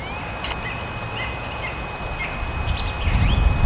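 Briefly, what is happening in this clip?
Small birds chirping: short rising and falling calls scattered throughout, over a faint steady high tone.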